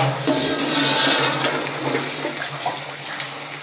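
Chopped onions sizzling in oil in a large steel pot, with a slotted metal spatula stirring and scraping through them in a few sharp clicks. A steady low hum runs underneath.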